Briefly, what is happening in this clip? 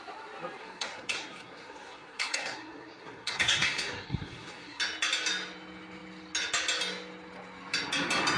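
Metal being struck with a hammer: irregular ringing clanks, some single and some in quick clusters, the sound of ironwork being hammered.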